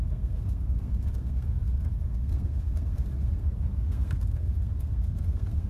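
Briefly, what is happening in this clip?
Airbus A380 takeoff heard from inside the cabin: the engines at takeoff power and the runway roll make a loud, steady low rumble.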